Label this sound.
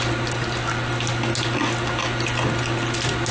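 candy packaging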